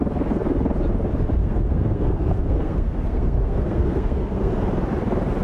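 Bell Boeing MV-22B Osprey tiltrotors flying low in helicopter mode, nacelles vertical: a loud, steady proprotor drone with a rapid low pulsing of the blades.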